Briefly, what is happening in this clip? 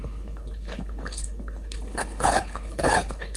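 A Doberman licking and crunching bites off a frozen strawberry ice pop.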